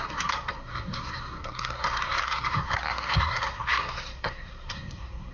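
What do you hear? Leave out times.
Hands handling a trading card: a faint run of small clicks and a crackly rustle.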